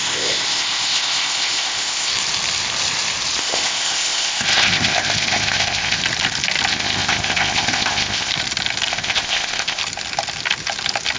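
Frozen bacon sizzling and steaming in an aluminum foil pan over a campfire, a steady hiss. From about five seconds in, many quick crackles and pops join it.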